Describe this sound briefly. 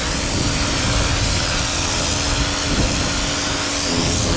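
Pressure washer spraying a jet of water onto a boat's deck, with a steady hiss of spray over the hum of the washer's pump.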